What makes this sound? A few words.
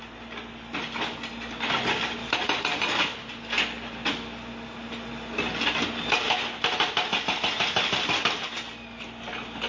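hydraulic breaker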